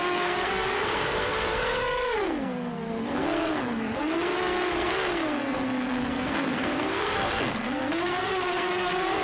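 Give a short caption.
Electric motors and propellers of a small radio-controlled park-flyer aircraft, heard close up through its onboard camera.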